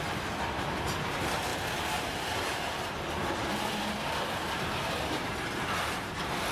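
Freight train of covered hopper wagons and open gondolas rolling past: a steady noise of steel wheels running on the rails.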